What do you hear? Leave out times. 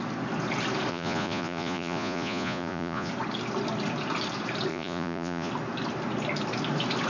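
Tap water running and splashing into a stainless steel sink and bowl as fish fillets are rinsed and rubbed by hand.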